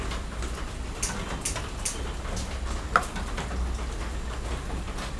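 A spoon clicking and scraping against a small metal bowl of rice while eating: a few light, scattered ticks, with one sharper click about three seconds in.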